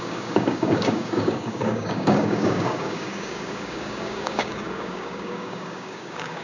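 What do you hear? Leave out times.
Refuse lorry engine running steadily, with repeated knocks and clatters of bins being handled.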